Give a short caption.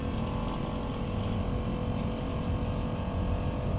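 Small battery-powered motor and fan of a homemade plastic-bottle vacuum cleaner running with a steady hum while it sucks small beads up through its hose. A few faint ticks.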